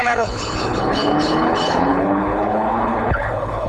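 Car engine revving up, its pitch rising steadily, over a rushing noise. It cuts off sharply a little after three seconds in.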